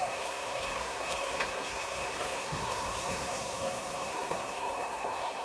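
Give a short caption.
Steam locomotive hissing steadily with escaping steam.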